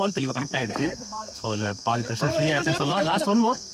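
A man's voice talking rapidly over a steady high-pitched drone of insects; the voice stops shortly before the end, leaving the insect drone.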